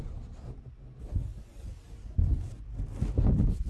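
A sheet of paper handled and flexed right up against the microphone, giving low rubbing rumbles with a few crisp crackles, in irregular swells that are loudest in the second half.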